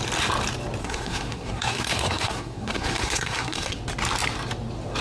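Aluminium foil crinkling as hands crumple and handle it on a plate, a dense run of quick, irregular crackles.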